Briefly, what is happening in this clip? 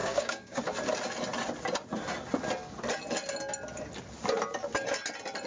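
Metal shovel scraping across dirt and scooping litter and debris, a continuous run of scrapes and clinks.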